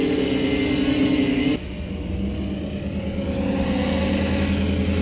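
Small electric multirotor T-copter flying, its brushless motors and propellers giving a steady buzzing hum. The sound drops suddenly about one and a half seconds in, then its pitch slowly sags and rises again.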